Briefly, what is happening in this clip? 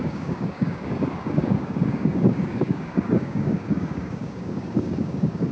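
Offshore well-test burner flaring the well's hydrocarbons, a rushing, gusting noise with wind buffeting the microphone.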